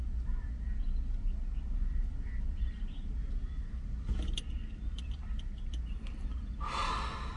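Wind buffeting the microphone: a low rumble that rises and falls quickly. A few light clicks come just past the middle, and a short gust of hiss comes near the end.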